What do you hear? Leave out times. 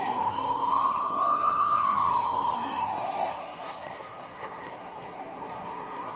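A wailing siren.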